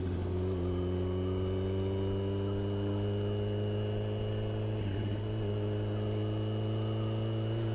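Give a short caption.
Turbocharged Suzuki Hayabusa's inline-four engine heard from the saddle, running at low revs.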